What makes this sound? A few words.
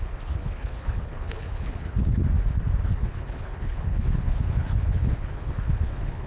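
wind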